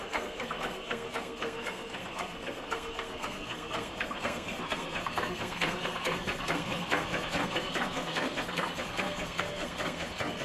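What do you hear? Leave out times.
Small vintage Dutch stationary diesel engine starting.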